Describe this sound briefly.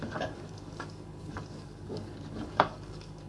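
Hands rubbing spice mix into the skin of a whole raw duck: faint, scattered patting and squishing of skin on skin.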